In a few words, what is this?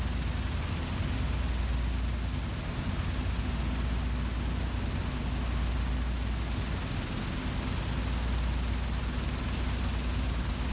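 shale shaker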